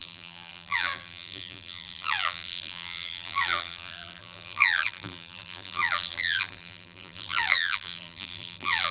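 Baby African grey parrot chicks giving repeated shrill squeals, about one a second, each sliding steeply down in pitch.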